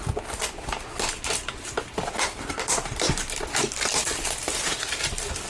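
Clear plastic shrink wrap being torn off a box of trading cards and crumpled in the hand, with a steady run of irregular sharp crackles and rustles.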